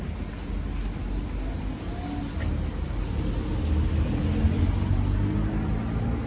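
A car driving slowly over a level crossing, its engine and tyres making a steady low rumble.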